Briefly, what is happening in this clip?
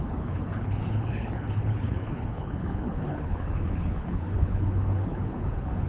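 Steady low rumble of city street traffic.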